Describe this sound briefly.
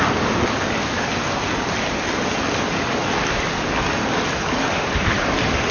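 Steady rushing outdoor noise, with faint voices murmuring in the background.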